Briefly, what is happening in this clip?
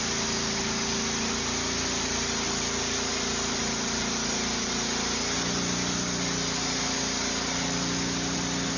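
Norwood portable band sawmill running steadily, its gas engine under load while the band blade cuts through a black walnut log. The engine note shifts a few times.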